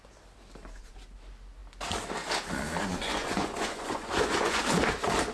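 Cardboard box and packaging being handled: a dense rustling and scraping with small clicks that starts abruptly about one and a half seconds in, after a quiet stretch with only a low hum.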